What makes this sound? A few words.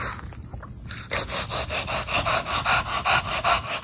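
dog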